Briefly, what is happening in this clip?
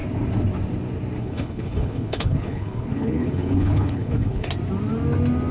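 Diesel engine and hydraulics of a grapple-armed scrap-handling machine running under load, heard from inside its cab.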